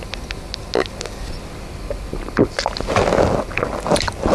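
A man taking a sip of water: faint mouth clicks, sipping and swallowing noises, scattered through the pause.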